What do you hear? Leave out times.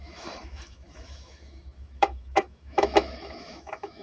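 Small hand screwdriver taking T20 Torx screws out of an engine control unit's casing: faint scraping with scattered light clicks of the bit and the loose screws.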